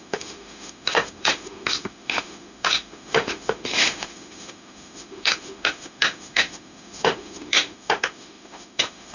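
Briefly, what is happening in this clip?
A metal utensil clinking and scraping against an enamel bowl in a quick, irregular run of sharp knocks while thick fish-bait dough is worked and scooped out.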